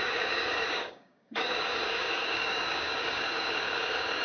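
Savisto 750-watt hand blender motor driving its chopper bowl attachment, chopping chickpeas, with a high whine over the motor noise. It runs about a second, stops for about half a second, then starts again and runs steadily.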